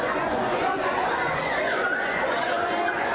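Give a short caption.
Crowd of people talking at once in a busy cafeteria: a steady babble of overlapping voices, with no single voice standing out.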